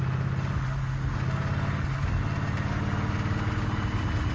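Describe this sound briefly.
Cheetah race car's V8 engine heard from the open cockpit, running steadily on a wet track, its revs rising and falling gently. A steady hiss of tyre spray and wind runs over it.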